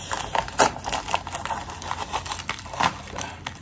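Plastic bubble-wrap packaging crinkling and rustling as it is pulled open by hand, with a couple of sharper crackles about a second in and near the end.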